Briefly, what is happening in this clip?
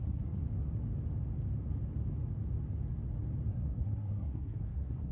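Steady low rumble inside the cabin of an Airbus A350-1000 taxiing, from its Rolls-Royce Trent XWB-97 engines at low taxi power and the aircraft rolling along the taxiway, with a faint steady hum above it.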